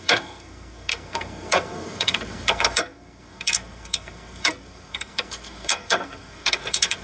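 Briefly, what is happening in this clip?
Ratchet wrench clicking as it runs a 15 mm bolt in.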